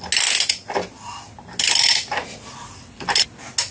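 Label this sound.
ratchet wrench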